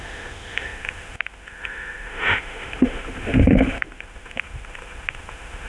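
Rubber boots scuffing and squelching on wet sand and gravel, with a few sharp clicks of small stones, and one louder scuff just before three and a half seconds in; near the end a stone is lifted from the wet ground.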